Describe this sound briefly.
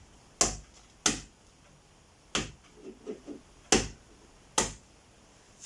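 A raw egg being knocked against a hard edge to crack it.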